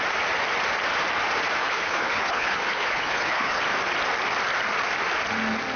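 A large audience applauding steadily. Near the end an orchestra starts playing under the last of the applause.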